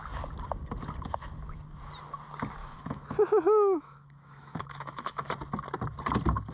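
Clicks and knocks of a fishing rod, reel and gear being handled on a plastic kayak while a fish is landed and unhooked, over a low steady hum. A short pitched call of a few quick notes, ending in a longer falling one, comes about three seconds in and is the loudest sound. The clicks come thick and fast near the end.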